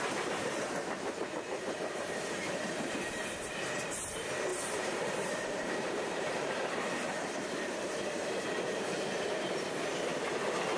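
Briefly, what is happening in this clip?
Cars of a mixed freight train (boxcars and tank cars) rolling past: a loud, steady clatter of steel wheels over the rails, with a faint wheel squeal now and then.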